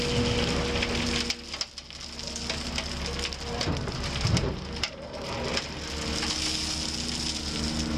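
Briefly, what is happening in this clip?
Gravel sliding and grinding down a tipped steel dump-truck bed as an excavator bucket scrapes it out.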